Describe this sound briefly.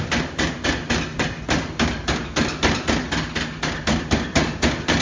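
Bread dough patted flat by hand on a stainless-steel worktable, pressing the air out of it.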